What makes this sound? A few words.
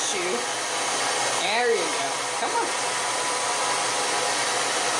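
hair dryer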